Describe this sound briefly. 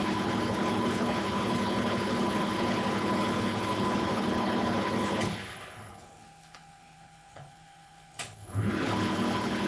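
Weiler Matador SV lathe running at 2400 rpm with a steady mechanical whine from its motor and headstock drive.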